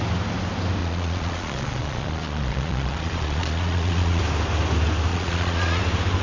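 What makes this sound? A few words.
surf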